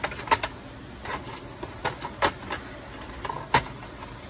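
Sharp metallic clicks and taps, about seven at uneven spacing, as long steel tweezers and a small cast silver piece knock against a sheet-metal baking tray. The loudest clinks fall about half a second in, halfway through, and near the end.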